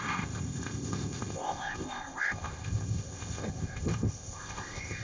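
Children's high, wavering squeals, about one and a half seconds in and again near the end, as they ride a swinging rope-net swing, with a few sharp knocks in between and a steady high hiss behind.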